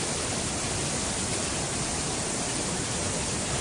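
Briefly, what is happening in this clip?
Steady rushing of a tall waterfall, an even wash of water noise that never changes.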